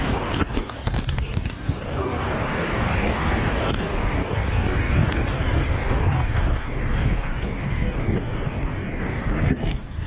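Waterfall pouring down right onto the camera, a loud steady rush of falling water and splashing spray that grows fuller about one and a half seconds in.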